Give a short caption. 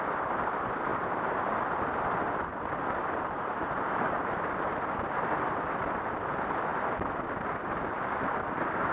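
Steady rushing road and wind noise of a moving car, tyres on asphalt with air rushing past, even and unbroken with no engine note standing out.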